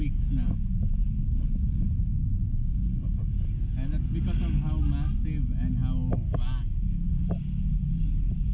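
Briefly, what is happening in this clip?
Steady low rumble of a car driving slowly in traffic, heard from inside the cabin: engine and road noise.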